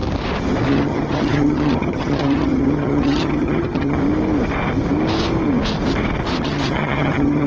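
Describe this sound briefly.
Jet ski engine running hard, its pitch rising and falling over and over as the craft rides over the water, with wind buffeting the microphone and short sharp hits throughout.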